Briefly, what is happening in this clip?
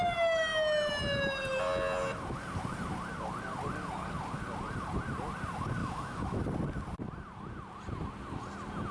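Emergency-vehicle sirens of a road convoy, wailing and warbling fast.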